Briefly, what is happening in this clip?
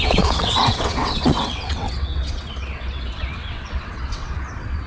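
Footsteps crunching through dry leaf litter and twigs on a forest path.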